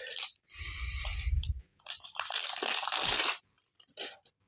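Close-miked handling noise: hands rubbing and turning a smartphone, making scratchy, crunchy rustles in several short bursts. A low thump runs under the burst about a second in, and the loudest scraping comes about two and a half to three and a half seconds in.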